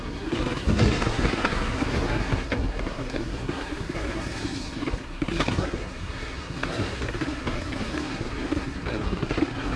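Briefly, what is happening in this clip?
Hardtail mountain bike descending a rough dirt trail at speed: tyres rolling and skidding over dirt and roots, with the frame and chain rattling and knocking over every bump, over steady rushing noise.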